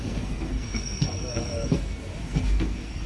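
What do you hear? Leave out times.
Passenger train running on the rails, heard from on board.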